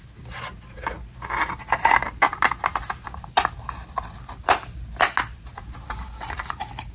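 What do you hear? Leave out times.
3D-printed plastic crate panels being fitted together by hand: sharp separate clicks as the pieces snap into place, scattered irregularly, with plastic scraping and rubbing between them.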